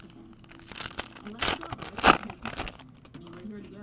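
Trading cards shuffled and flicked through by hand: a quick run of papery clicks and rustles from about a second in, with two louder snaps in the middle.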